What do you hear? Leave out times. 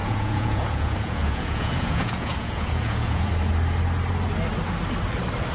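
Street traffic noise: a steady rumble of idling and passing car engines.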